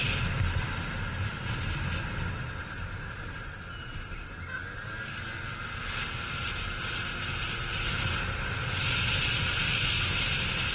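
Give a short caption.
Motor scooter's small engine running as it is ridden.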